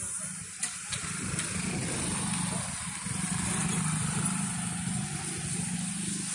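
Small automatic motor scooter carrying two riders pulling away and riding past, its engine running, growing louder as it passes and falling away as it rides off near the end.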